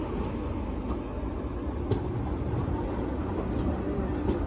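Passenger train running: a steady rumble of the coach moving along the track, with a few light knocks.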